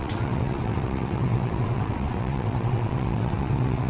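Steady low mechanical hum from the tram system running in the guideway at the station, holding a few low pitches.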